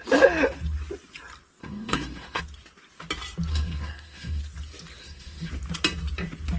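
Spoons and a serving ladle clinking and scraping against metal plates, bowls and a pot during a shared meal, in scattered short clicks.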